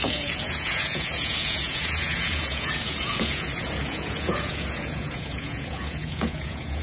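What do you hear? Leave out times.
Butter melting and sizzling in a nonstick frying pan.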